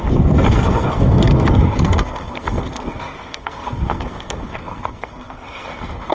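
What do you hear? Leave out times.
Mountain bike rolling over a rocky trail: wind buffeting the camera microphone and the bike rattling and clicking over loose stones.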